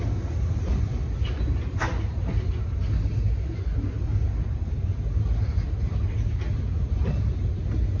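Freight cars rolling past at close range: a steady low rumble of steel wheels on the rails, with scattered clanks and clicks from the cars, the sharpest about two seconds in.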